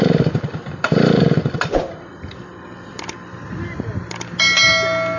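New Stihl 070 two-stroke chainsaw being pull-started: two hard pulls on the starter cord, each a burst of rapid cranking pulses under a second long, without the engine catching, followed by a sharp click. Near the end a steady high-pitched tone sounds for about a second.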